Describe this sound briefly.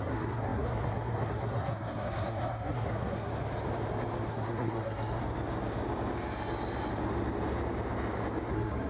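Irish Rail class 071 diesel-electric locomotive running past under power.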